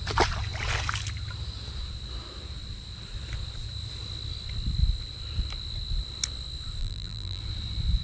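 Insects calling in a steady, unbroken high-pitched drone over a low rumble on the microphone, with a few faint clicks and knocks.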